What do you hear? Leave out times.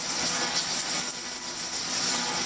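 Smith & Mills metal shaper running, its ram stroking back and forth as the tool cuts aluminum, over a steady motor and drive hum.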